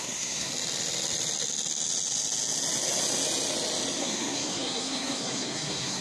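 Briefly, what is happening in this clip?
Lima OO gauge model of a BR Class 37 diesel locomotive running on a model railway: its small electric motor whirring and its wheels rattling over the rail joints.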